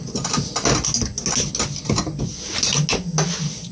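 Flat-blade screwdriver prying spot-welded nickel strip off the terminals of 18650 lithium-ion cells in a power-tool battery pack: a string of irregular sharp metal clicks and snaps as the welds pop free.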